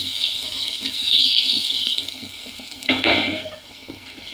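Hot desi-ghee spinach tadka sizzling on top of the hareesa just after being poured on, the sizzle fading away. One sharp knock about three seconds in.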